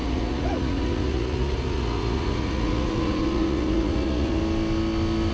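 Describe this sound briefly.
Porsche 911 (993) 3.6-litre air-cooled flat-six heard from inside the cabin under hard driving, its note climbing in long pulls and dropping back at gear changes a few times.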